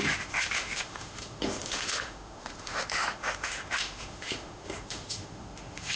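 Scissors making a series of short, irregular snips, cutting transfer tape with vinyl pieces on it into separate pieces.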